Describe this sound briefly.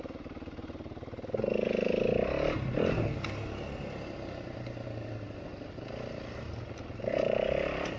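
Dirt bike's single-cylinder four-stroke engine ridden on and off the throttle, rising in short bursts again and again and dropping back between them, with knocks and clatter from the bike over rough ground.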